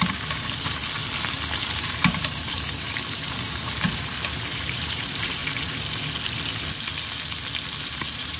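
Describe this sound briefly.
Chicken thigh pieces frying in oil in a nonstick pan: a steady sizzle with a few light clicks.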